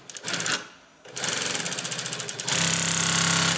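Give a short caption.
Juki LU-2828V-7 single-needle walking-foot industrial sewing machine stitching through fabric.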